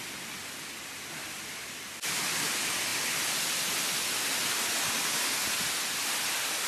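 Steady rushing of water pouring over a concrete weir, heard as an even hiss that gets suddenly louder about two seconds in.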